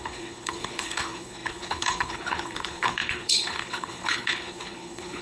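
Irregular small clicks and taps of a screwdriver loosening and working the screw terminals of a plastic analog timer, with wire being handled and a brief scrape about three and a half seconds in, over a faint steady hum.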